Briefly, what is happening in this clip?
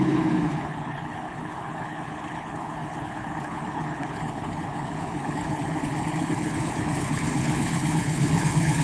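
1979 Pontiac Trans Am's 455 cubic-inch big-block Pontiac V8 running as the car is driven slowly.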